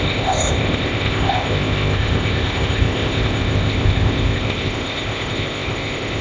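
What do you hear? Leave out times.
Truck engine idling close by, a steady low rumble.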